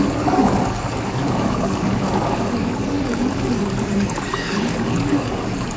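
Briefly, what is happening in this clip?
Shallow stream running and trickling over rocks, with the whine of an RGT 86100 RC rock crawler's small electric motor rising and falling under throttle as it climbs through the water.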